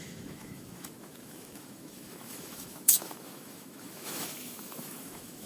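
Handling noise from a spinning rod and reel: a few light clicks and one sharp click about halfway through, over a low steady outdoor background.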